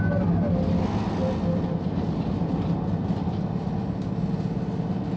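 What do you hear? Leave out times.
Onboard sound of a Van Hool NewA309 city bus with its MAN D0836 diesel engine and ZF automatic gearbox running while under way: a steady engine drone.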